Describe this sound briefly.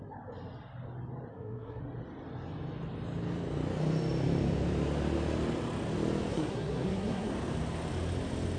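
A motor vehicle passing by.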